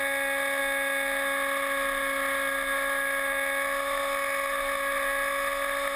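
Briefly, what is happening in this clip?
Electric motor and propeller of an RC airplane running steadily in flight, a constant whine whose pitch barely changes.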